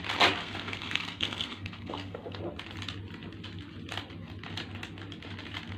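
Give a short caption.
A plastic snack pouch being torn open and its contents handled: irregular crinkling and sharp clicks, with a few louder snaps.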